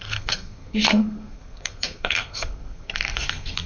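Steel T-pins being pulled from the work and dropped onto a pile of loose pins: a scatter of light metallic clicks and clinks.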